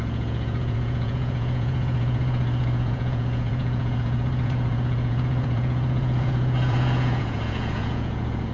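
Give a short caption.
Car engine humming and tyre noise heard from inside the cabin while driving slowly.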